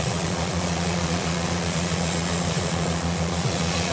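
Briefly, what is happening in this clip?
Sawmill machinery running steadily: a constant engine drone with a wide hiss over it.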